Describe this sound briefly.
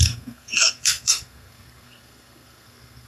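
Scattered sharp clicks and taps from handling.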